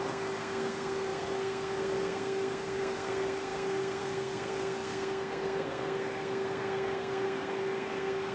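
CNC lathe running idle: a steady machine hum with one constant pitched tone over a noisy rush. A high hiss in it cuts off about five seconds in.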